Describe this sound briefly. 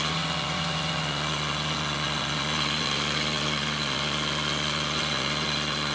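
Horizontal directional drilling rig's engine running at a steady, unchanging pitch while it drives the drill for a geothermal ground loop.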